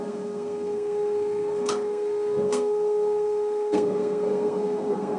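Toyota Sienna wheelchair van's VMI Northstar power sliding door and fold-out ramp mechanism operating, with a steady whining tone throughout. Two sharp clicks come near the middle as the door finishes opening. A clunk follows about two-thirds of the way in as the ramp starts to deploy, and the mechanical sound grows busier after it.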